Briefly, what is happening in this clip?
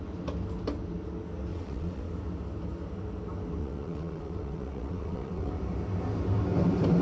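CP 2300 series electric multiple unit running, with its Siemens/EFACEC 1TB2222 three-phase asynchronous traction motors.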